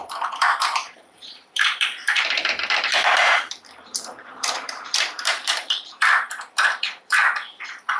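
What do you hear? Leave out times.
Small screwdriver and fingers working on a laptop hard disk's metal top cover: an irregular run of sharp clicks and taps.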